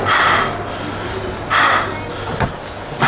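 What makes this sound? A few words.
breathing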